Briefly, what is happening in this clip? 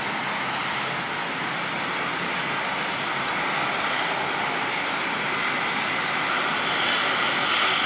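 Steady city street traffic noise from passing motorbikes and cars.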